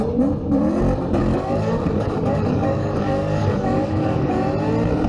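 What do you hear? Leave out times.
Drag cars' engines revving hard during a burnout at the starting line. The pitch climbs and wavers at high revs.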